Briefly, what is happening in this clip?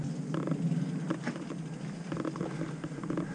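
Mountain bike riding fast along a dirt singletrack: tyres rolling over dirt and roots.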